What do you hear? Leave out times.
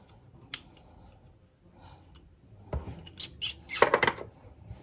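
Clear plastic packaging of electric toothbrush heads being handled: soft rustling.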